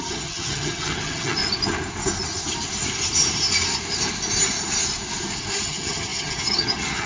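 Covered hopper cars of a freight train rolling past on steel wheels and rail: a continuous rumbling noise, with a few louder knocks about three and four seconds in.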